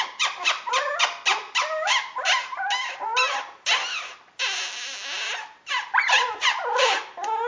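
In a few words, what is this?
puppy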